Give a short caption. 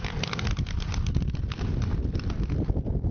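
Engines of compact demolition-derby cars running in a loud low rumble.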